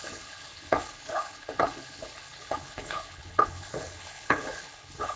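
Wooden spatula stirring raw banana slices and onions in a frying pan: irregular scraping strokes against the pan over a light sizzle of frying.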